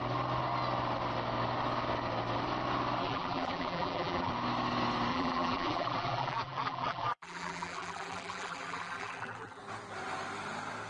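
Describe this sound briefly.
A heavy truck's diesel engine runs with a steady low drone that grows slightly louder.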